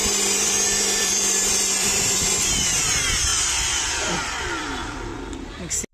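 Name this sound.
mixer grinder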